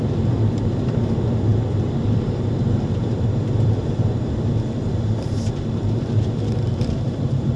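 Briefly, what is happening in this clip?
Steady low rumble of road and engine noise heard inside a moving car's cabin, with a few brief clicks or knocks now and then.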